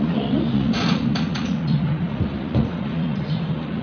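A small rolled paper slip being unrolled and handled, with a few short rustles about a second in, over a steady low drone.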